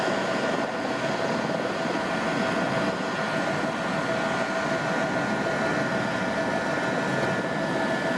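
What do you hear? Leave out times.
Steady aircraft engine noise heard from inside the cabin, a constant drone with an even high whine running through it.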